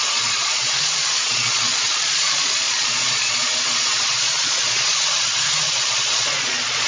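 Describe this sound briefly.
Angle grinder with a spinning wheel grinding rust off an iron hammer head held in a vise: a steady grinding noise over the motor's hum.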